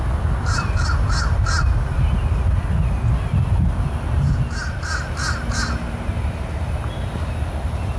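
A bird calling outdoors in two series of four short calls, about a second in and again past the middle, over a steady low rumble.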